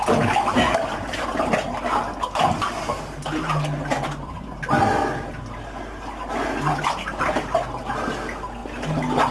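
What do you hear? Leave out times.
Water sloshing and splashing unevenly as someone wades through the flooded tunnel's ochre-laden mine water, in irregular surges.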